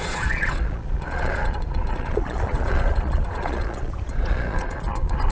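River water lapping and rippling in soft swells, with a steady low wind rumble on the microphone.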